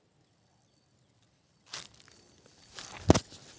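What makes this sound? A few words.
click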